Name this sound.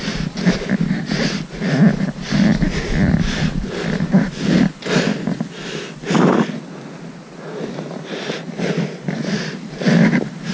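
footsteps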